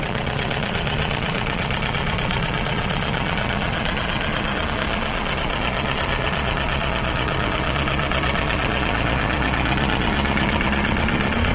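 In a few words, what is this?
tractor engine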